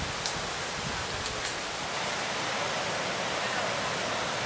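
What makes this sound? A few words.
surf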